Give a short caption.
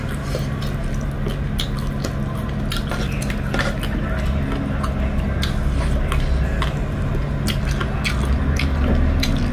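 Close-up eating sounds: chewing and mouth clicks of someone eating dhido and chicken curry by hand, with short clicks of fingers against the dish, over a steady low background hum.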